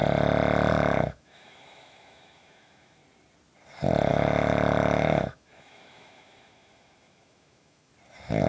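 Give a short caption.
A person snoring steadily.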